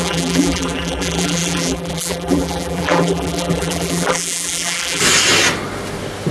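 Chalk scratching across a blackboard for a little over a second, about four seconds in, after a few faint clicks.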